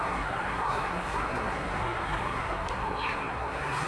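Steady low rumble of distant traffic, with a couple of short, high, falling chirps from a small bird about three seconds in.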